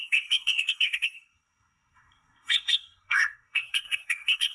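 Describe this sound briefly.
Orange-spotted bulbul (cucak wilis) singing.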